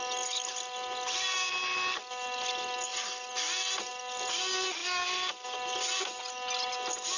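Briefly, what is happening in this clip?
Corded power saw cutting window openings in plywood wall sheathing. Its motor whines steadily throughout, broken by repeated short bursts of cutting noise as the blade works along the lines.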